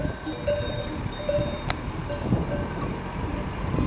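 Bells worn by a grazing flock of sheep, clanking irregularly as the animals move: many small bells ring at different pitches, with one sharper clank about two seconds in, over a steady low rumble.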